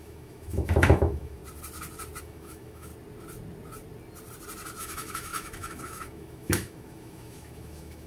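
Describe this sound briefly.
A paintbrush stroking and scrubbing across watercolour paper in a series of short, faint scratchy passes.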